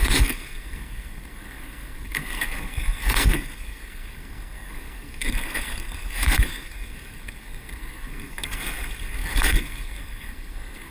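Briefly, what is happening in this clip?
Single rowing scull at a steady stroke rate of about nineteen strokes a minute.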